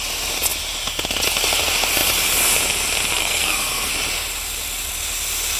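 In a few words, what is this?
hot metal sizzling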